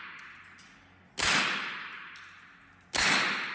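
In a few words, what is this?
air rifle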